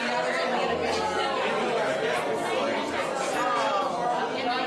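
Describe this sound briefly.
Party chatter: several men and women talking at once, their voices overlapping so that no single conversation stands out.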